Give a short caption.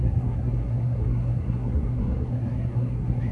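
1999 Hampton Bay Tiffany Sonoma ceiling fan running steadily on medium speed, a low even whoosh and hum from the motor and blades.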